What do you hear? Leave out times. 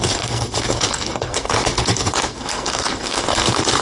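Plastic snack bag crinkling and crackling as a sharp knife cuts through the bag film around the inside edge of a plastic baby-wipes lid.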